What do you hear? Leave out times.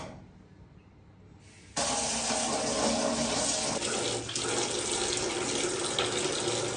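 A few knocks.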